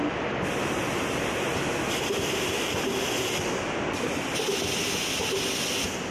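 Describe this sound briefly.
Fully automatic foil transfer machine for cylindrical containers running continuously with a steady hiss.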